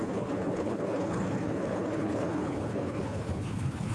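Steady engine drone of the motor vehicles following the cycle race, with a mix of engine tones and road noise.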